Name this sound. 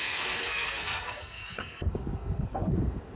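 nail gun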